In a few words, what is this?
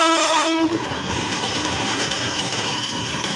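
train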